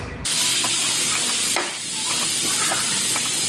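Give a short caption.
Dent pulling on a car's quarter panel: a string of sharp clicks and knocks from a stud welder and a slide-hammer dent puller, including two quick runs of clicks.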